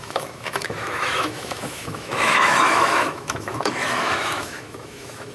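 A vinyl sample window on a wooden base being turned and shifted on a tabletop: a scraping rub lasting about a second near the middle, with softer rubbing before it and a few light knocks and clicks.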